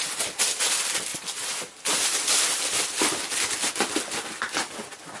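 Tissue paper rustling and crinkling while a trainer is wrapped and packed into a cardboard shoebox, with sharp crackles and knocks as the box is handled.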